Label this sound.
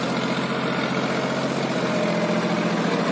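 tractor engine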